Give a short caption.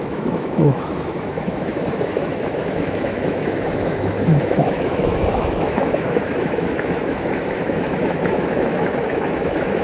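Shallow water rushing fast through a narrow concrete irrigation channel: a steady, even rush of flowing water.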